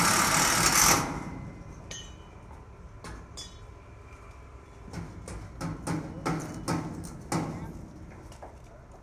Soundscapes > Other
Dán Tôn Nhà - Rebuild House
Work sound rebuild house. Have people talk too. Record use iPhone 7 Plus 2025.06.03 15:02
construction, drill